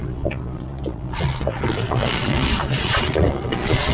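Small irregular clicks and rustles of hands handling fishing line and a hook, over a steady low rumble.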